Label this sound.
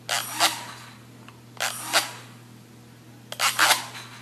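dog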